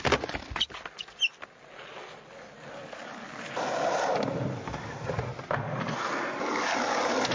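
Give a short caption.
Skateboard wheels rolling over rough asphalt, broken again and again by sharp clacks of tails popping, trucks and boards hitting a concrete ledge, and landings.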